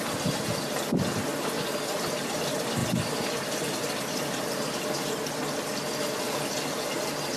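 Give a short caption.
Steady running water of an aquarium's circulation, typical of a filter or pump return.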